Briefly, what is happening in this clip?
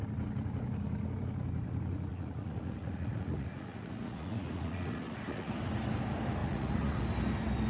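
A line of modified cars cruising slowly past close by, their engines running loud and low, one after another.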